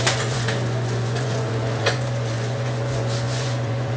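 Clear plastic wrapping crinkling and rustling as it is handled and pulled off a gaming chair seat cushion, with a sharp crackle about two seconds in, over a steady low hum.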